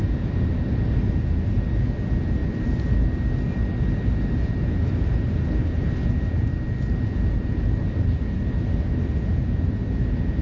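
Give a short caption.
Cabin noise inside a Shinkansen Hikari running at high speed, around 270 km/h: a steady, deep rumble with a thin, steady high whine over it.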